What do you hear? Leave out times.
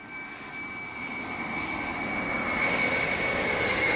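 An aircraft flying past.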